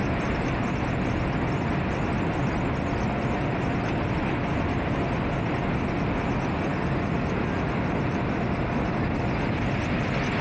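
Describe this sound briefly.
Steady rushing noise of a running rooftop cooling tower, its fan and falling water, with a faint steady machine hum underneath.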